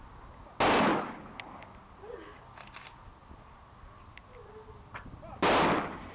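Rifle volleys of a military funeral honor guard's firing party, the funeral rifle salute: two loud volleys about five seconds apart, each a single crack of the rifles firing together that echoes and fades.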